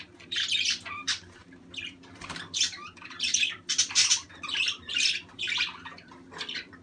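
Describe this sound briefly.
Budgerigars chattering in irregular scratchy bursts with short pauses between them: the breeding-season chatter of budgies.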